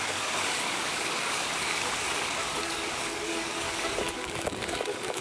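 Shallow brook water rushing steadily down a paved channel, close to the microphone, with a few light clicks near the end.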